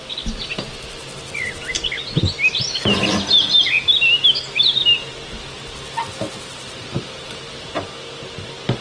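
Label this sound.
bird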